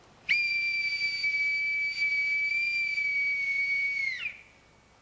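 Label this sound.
bosun's pipe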